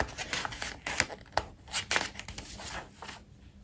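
Paper pages of a textbook being handled and turned: a run of short, soft rustles and taps that die away about three seconds in.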